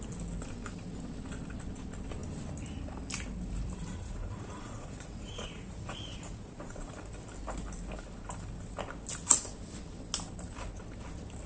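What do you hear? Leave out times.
Close-miked eating sounds of a person chewing chickpea curry and fried bread: soft wet smacks and small clicks throughout.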